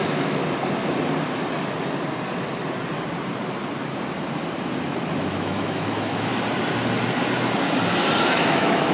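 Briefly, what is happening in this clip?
Dense rush-hour road traffic on a multi-lane city road: a steady wash of engines and tyres.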